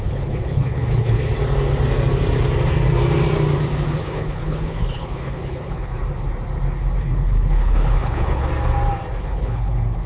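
Low background rumble with a noisy haze above it, swelling twice, about one to four seconds in and again around eight seconds in.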